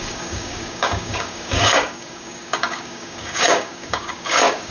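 A steel scribe scratching marking lines into thin sheet metal along the edge of a pattern, marking out a ramrod thimble's tabs and tube width. It comes as several short scraping strokes, three of them louder, with a few faint ticks between.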